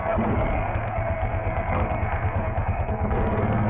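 ATV engine running loudly and steadily under some throttle while the quad is backed up a short way.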